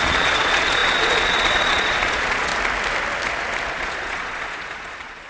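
Audience applauding, dense clapping that fades away toward the end.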